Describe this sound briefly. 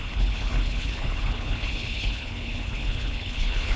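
Motorcycle engine running in traffic with wind noise.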